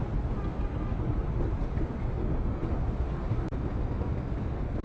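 Steady low rumbling noise with no clear pitch, heaviest in the bass and fluctuating slightly.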